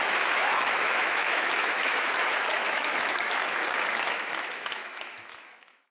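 A large audience applauding, dense rapid clapping that fades out to silence about six seconds in.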